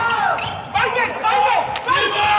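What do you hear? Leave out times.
Indoor volleyball play in a large hall: repeated sharp hits of the ball, mixed with players' shouts and calls.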